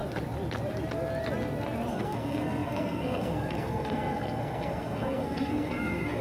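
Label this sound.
footsteps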